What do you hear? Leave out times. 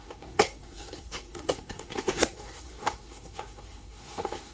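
Small cardboard box being closed by hand: its flaps folded and tucked in, with rustling and a few sharp clicks and taps of the card.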